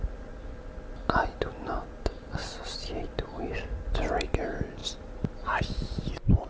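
Whispered speech, with a few sharp clicks among the words.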